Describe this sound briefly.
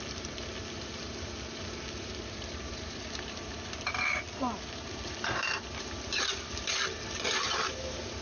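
Minced meat and tofu sizzling in a wok.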